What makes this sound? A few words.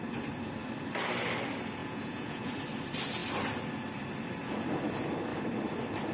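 paper rewinding machine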